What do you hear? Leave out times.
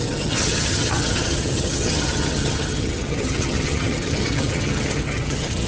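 Slices of bread frying in a small frying pan on a portable gas burner: a steady sizzle with a few sharp clinks.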